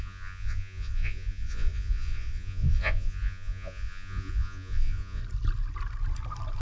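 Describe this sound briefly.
Water sloshing and gurgling around a camera held at the surface of shallow surf.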